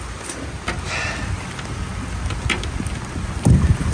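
Steady rain hiss with a few light clicks and a dull bump near the end.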